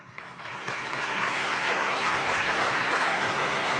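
Audience applause: a couple of scattered claps, then clapping that swells within the first second into steady applause.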